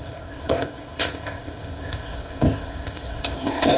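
Small metal hydraulic control-valve parts clicking and tapping as they are handled and fitted by hand: a few scattered light clicks, then a louder cluster of knocks near the end.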